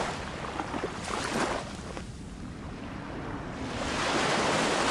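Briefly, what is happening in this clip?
Ocean surf.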